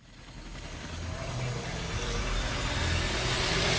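Intro whoosh effect: a rushing noise with a deep rumble underneath, swelling steadily louder.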